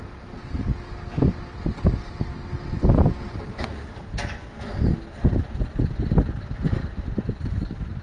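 Rear-loading garbage truck running in the courtyard below, heard from high above, with gusts of wind buffeting the microphone in irregular low thumps. A sharp knock comes about four seconds in.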